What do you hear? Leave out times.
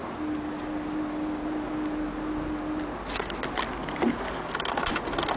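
1902 Singer 48K hand-crank sewing machine stitching through fabric: a few slow turns with single clicks.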